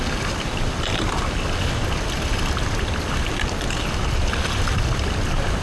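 Low rumble of wind and sea water washing against the side of a drifting boat, with a few faint sharp clicks.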